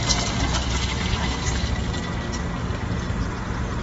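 Beef broth pouring from a metal pot through a wire-mesh strainer into a bowl, a faint, steady pour.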